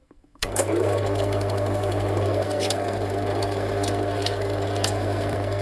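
A sound film projector running: a steady, rapid mechanical clatter over a constant low hum, which starts abruptly about half a second in, with a few sharper clicks.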